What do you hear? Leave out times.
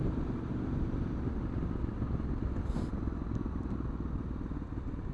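Triumph Scrambler 900's parallel-twin engine running through an aftermarket Arrow exhaust, pulling steadily under way for about half the time.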